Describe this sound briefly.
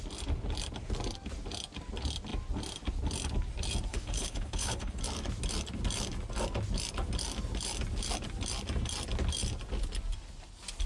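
Socket ratchet wrench clicking rapidly and repeatedly as it backs out a bolt through the floor of a pickup cab.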